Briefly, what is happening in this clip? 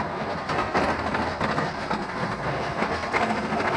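Gemini roller coaster trains climbing the twin chain lift hills side by side: a continuous rapid clacking from the lift chain and the anti-rollback ratchets under the cars.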